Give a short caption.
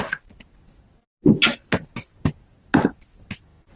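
Computer keyboard keystrokes.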